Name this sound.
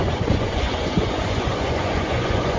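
ocean waves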